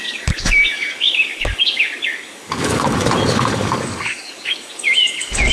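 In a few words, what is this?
pebbles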